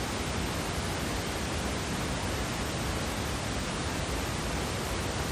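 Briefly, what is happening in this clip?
Steady, unchanging pink noise: an even rushing hiss, fuller in the low end and softer toward the top.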